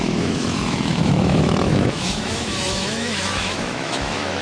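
Motocross bike engines revving hard. One bike is loud and close for the first two seconds, and its sound drops off suddenly. After that, more distant bikes are heard, their engine pitch rising and falling as they rev.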